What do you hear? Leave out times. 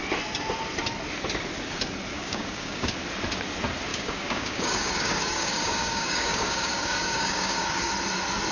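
Great Western small prairie steam tank engine No. 4566 working a train of carriages past, getting louder as it comes close, with the wheels clattering over the rail joints.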